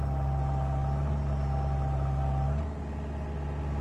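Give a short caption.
Diesel engine of a JCB 3DX backhoe loader running steadily, with a steady high whine over it. The note eases off briefly a few times.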